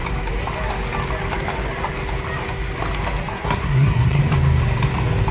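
Horses' hooves clip-clopping over a steady low rumble, with a louder low sound swelling up about four seconds in.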